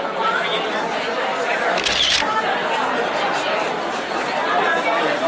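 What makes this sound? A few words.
camera shutter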